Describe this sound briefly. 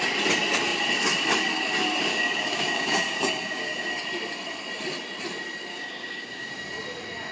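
Long Island Rail Road electric multiple-unit train passing close through an interlocking, its wheels clicking over rail joints and switches.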